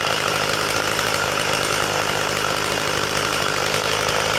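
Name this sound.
chainsaw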